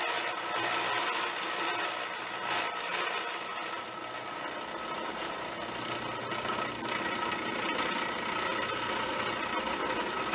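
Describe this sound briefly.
Converted Harbor Freight bench drill press running at about 1700 RPM as a milling machine. The motor and spindle hum steadily while an end mill cuts along the side of a metal block held in a vise.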